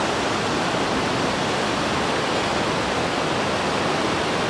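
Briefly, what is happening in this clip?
Ocean surf breaking on a sandy beach, a steady, even rush of noise.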